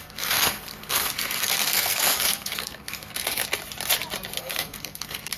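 Plastic Maggi instant noodle packets crinkling and rustling as they are handled and opened, with many quick irregular crackles.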